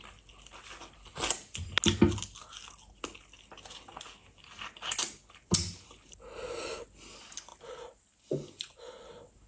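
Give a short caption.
Close-miked chewing and biting of chicken feet eaten by hand.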